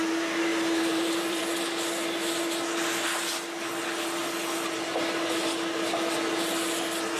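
Vacuum cleaner running steadily, its hose nozzle sucking metal drill shavings off a sheet-metal chassis. A steady motor hum sits under a loud rushing hiss that swells and dips as the nozzle moves about.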